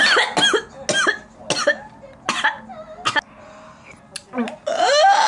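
A young woman making loud wordless vocal sounds: a cough-like burst at the start, then a run of short, separate exclamations, ending in a long, loud yell near the end.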